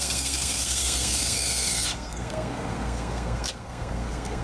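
Cordless drill boring through plastic intake ducting, running with a high whine for about two seconds, its pitch dipping slightly just before it stops abruptly. A couple of sharp clicks follow.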